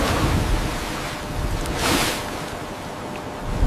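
Sea waves surging with wind, swelling louder twice, about two seconds apart.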